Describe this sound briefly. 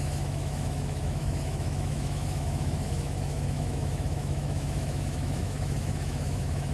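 Engine of a small wooden river boat running steadily under way, a constant low drone that holds the same pitch throughout.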